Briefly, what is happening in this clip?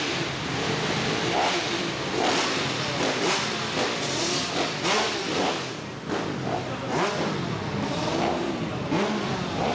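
Motocross motorcycle engines running and being revved, their pitch rising and falling again and again.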